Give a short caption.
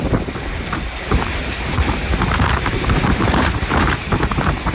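Hurricane-force wind with driving rain buffeting the microphone: a dense, steady rush with heavy low rumble, gusting above 82 mph.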